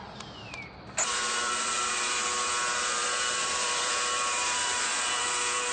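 Handheld power tool used to shape a surfboard switches on about half a second in and runs with a steady whine and loud hiss. The hiss drops out briefly near the end while the motor keeps whining.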